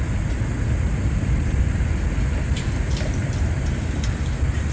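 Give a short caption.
Outdoor ambience: a steady low rumble.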